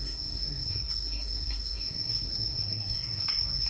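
Insects droning steadily at one high pitch, with a few faint short chirps over a low rumble.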